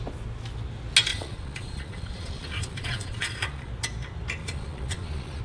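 Light metallic clicks and clinks of hand tools and small engine parts being handled on a steel workbench, irregular and scattered, over a low steady hum.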